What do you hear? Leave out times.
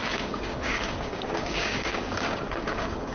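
Folded paper instruction sheet being unfolded and handled, rustling in short, irregular scrapes.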